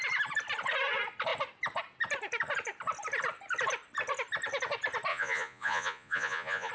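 A pack of African wild dogs twittering: many short, high-pitched squealing calls from several animals at once, with barely a pause between them, the excited chatter they give while mobbing prey.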